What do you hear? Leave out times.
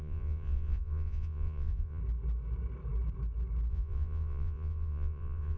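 Steady wind rumble on a handlebar-mounted GoPro's microphone while riding a road bike, with scattered short clicks and knocks from the bike over the road surface.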